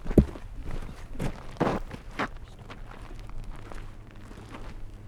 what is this
Soundscapes > Nature
Walking to the meadow at Silver Salmon Creek, Alaska. Some handling noise at beginning and end.
Birdsong, Meadow